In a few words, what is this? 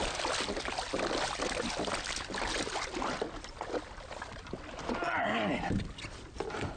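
water splashing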